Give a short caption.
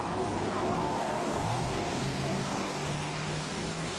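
Steady rushing of a waterfall close by.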